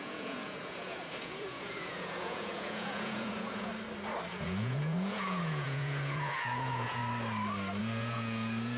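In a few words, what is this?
rally car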